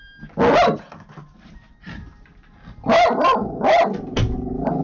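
Small mixed-breed dog barking in sharp bursts, once about a second in and again several times from about three seconds on. The barking is a sign of the dog's separation anxiety, which is showing more strongly than usual.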